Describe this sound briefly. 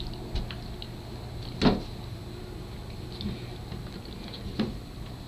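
Kittens playing on a carpeted floor: scattered light taps and soft knocks over a faint steady hum.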